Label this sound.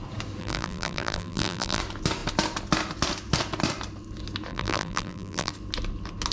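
paper packet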